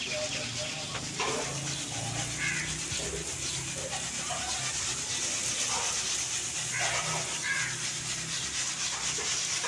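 Wheat grain pouring from a woven winnowing basket onto a cloth, a soft steady hiss. Short bird chirps come now and then.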